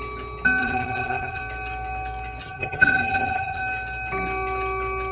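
Howard Miller 612-365 triple-chime mantel clock chiming on its rods: three struck notes, each left ringing into the next, a little under a second in, about three seconds in and again near four and a half seconds. The movement's tick-tock runs faintly underneath.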